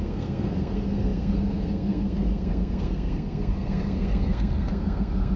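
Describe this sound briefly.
Twin ALCO WDG3A diesel locomotives running with a heavy, steady engine drone and a low hum, fading slowly as they draw away.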